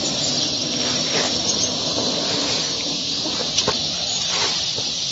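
Steady high-pitched chirring of crickets and other insects, with a few soft footsteps through grass and weeds.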